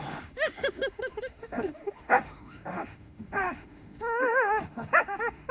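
A dog giving a run of short, high yelps and whines while jumping up at a tree branch, with a longer warbling whine about four seconds in.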